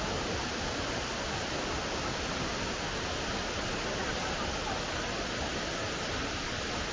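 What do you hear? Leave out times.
Steady rush of water pouring down the tufa cascades of Kravica waterfall, an even hiss that does not change.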